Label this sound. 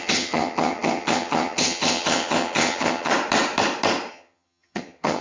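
hammer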